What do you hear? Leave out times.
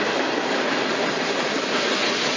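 Freight train's diesel locomotive horn: a short multi-note blast.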